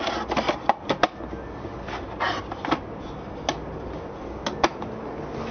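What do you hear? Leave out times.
Hinged plywood panels of a camp kitchen box being handled: a worktop leaf pulled out and a support panel swung open beneath it, giving a series of sharp wooden knocks and clicks with short scraping between them.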